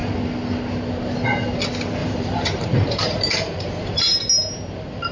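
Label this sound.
metal parts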